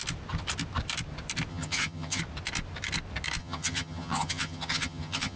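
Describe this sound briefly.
Brass .223/5.56 rifle cartridges being pressed by hand, one after another, into a Magpul Gen M3 30-round polymer AR-15 magazine: a steady, irregular run of sharp clicks and metallic clinks.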